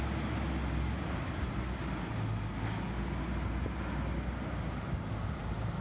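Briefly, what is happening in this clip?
M8 Greyhound armoured car's Hercules six-cylinder petrol engine running steadily at low revs as the vehicle is eased slowly into a tight shed.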